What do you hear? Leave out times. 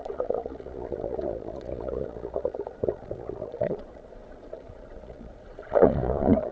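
Muffled underwater sound from a camera held below the surface while snorkeling: water gurgling and sloshing around the housing.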